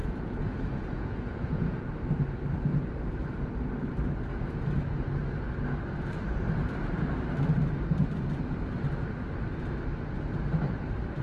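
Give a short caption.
Passenger-saloon noise of a Class 156 diesel multiple unit running at speed: a steady low rumble from the underfloor diesel engine and wheels on the rails, with a few brief louder knocks along the way.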